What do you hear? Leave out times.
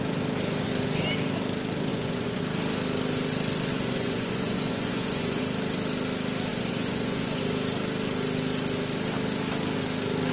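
A small engine running steadily: a low, even drone that neither rises nor falls.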